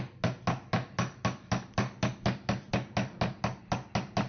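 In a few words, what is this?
wrench tapping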